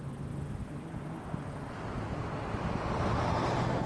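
Wind noise on the microphone over a low, steady engine hum, swelling into a louder rush about three seconds in.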